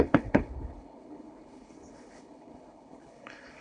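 Four quick, sharp knocks within the first second, then only a faint steady background hiss.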